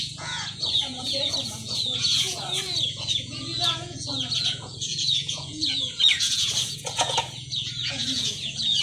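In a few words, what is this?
birds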